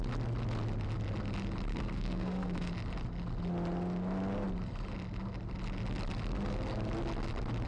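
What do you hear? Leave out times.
Ford Fiesta ST150 rally car's four-cylinder engine heard from inside the cabin at full effort.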